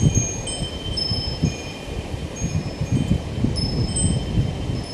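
Wind chimes ringing now and then in a breeze, several clear high tones that start at scattered moments and hang on as they fade. Gusts of wind buffet the microphone underneath, strongest at the start.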